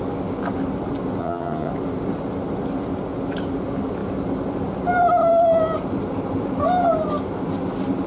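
A domestic cat meowing twice. The first meow, about five seconds in, is long and level. The second, just after it, is shorter and rises and falls.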